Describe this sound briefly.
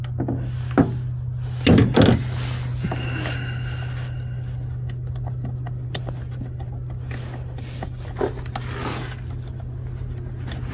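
A steady low electrical buzz from the car while it is under test for a parasitic battery drain, with scattered sharp clicks and knocks from hands working at the battery terminal, fuse box and multimeter leads.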